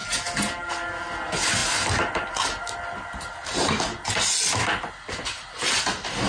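Scattered soft knocks, rustles and brushing noises of someone working in a small room, with a brief, sharper hiss about four seconds in.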